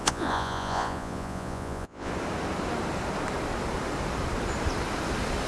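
Steady outdoor ambience of wind moving through bare birch trees, a soft, even rush. A sharp click comes near the start, and the sound breaks off for a moment about two seconds in.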